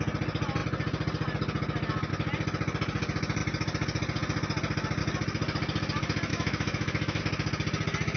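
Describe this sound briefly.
Engine of a bangka, a Filipino outrigger motorboat, running steadily under way: a constant low drone that holds the same pitch and level throughout.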